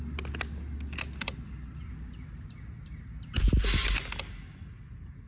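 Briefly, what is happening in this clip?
Four shots from a Vudoo .22 LR bolt-action rimfire rifle in a timed string.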